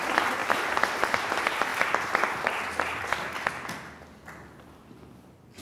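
Lecture audience applauding, a dense spread of many hands clapping that dies away about four seconds in.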